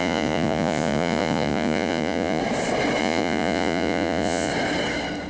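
New Jersey Transit passenger coaches passing close by at speed: a loud, steady rush of wheel and rail noise with a faint whine, and three brief high hisses. The sound drops off sharply near the end.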